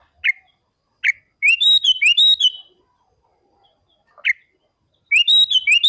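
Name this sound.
bulbul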